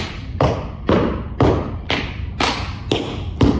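Sharp taps at a very even two a second, each alike and ringing briefly in the room.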